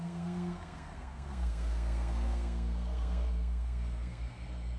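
A Jeep's engine revving in the street, a deep rumble that swells about one and a half seconds in and eases off near the end.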